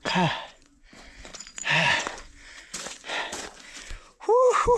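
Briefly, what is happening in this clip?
A runner's hard, panting breaths and steps on rock while scrambling up a steep rocky ridge.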